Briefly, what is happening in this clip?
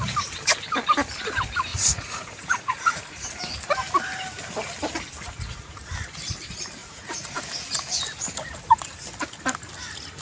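Young chickens clucking in short, scattered calls, with light sharp taps as they peck food from a hand.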